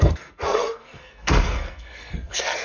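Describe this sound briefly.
A man gasping and breathing hard in short bursts with small vocal exclamations, the cold shock of snow on skin straight out of a hot sauna.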